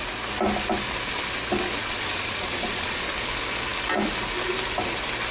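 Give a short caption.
Marinated chicken thighs sizzling on the Ninja Foodi Grill's hot grill grate, a steady hiss, as they are turned over with tongs; a few light clicks of the tongs against the grate.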